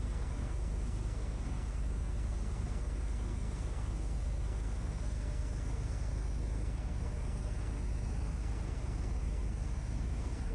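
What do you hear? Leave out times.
Passenger ferry's engine running under way, a loud steady low drone heard from the open deck.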